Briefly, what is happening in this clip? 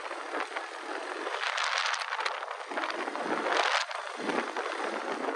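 An ATV riding over a loose gravel dirt track: rushing wind and crunching, scraping gravel.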